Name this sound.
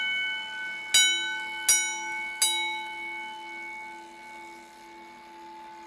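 fire alarm bell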